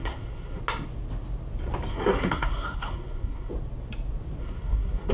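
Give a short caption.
Wooden spatula scraping and knocking against a metal pot and a ceramic plate as fried food is scooped out and served, in a few irregular clatters.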